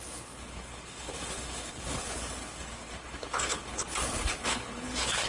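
Metal clinks and light knocks as a steel clutch hub and rivet die are handled and seated on a vise-mounted rivet tool. There are about half a dozen sharp clicks in the last two seconds after a faint hum.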